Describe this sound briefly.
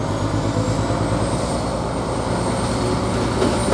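Diesel locomotive hauling a freight train through a station: the engine runs under a clatter of wheels over the rails.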